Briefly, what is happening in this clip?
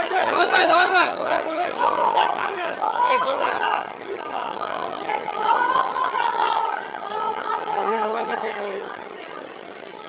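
Chatter of several people talking over one another.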